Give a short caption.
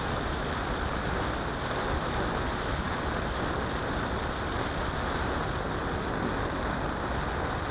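Steady rushing noise of airflow and propeller picked up by the onboard camera of a model aircraft in flight. It stays even throughout, with no clear pitch or changes.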